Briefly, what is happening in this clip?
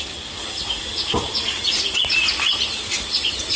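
Chickens calling.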